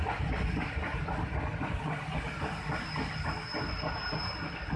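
Passenger train running at speed on the track, heard from an open window of a moving coach: wheels clattering over the rails in a rapid irregular clickety-clack over a heavy rumble. A thin high whine joins about halfway through.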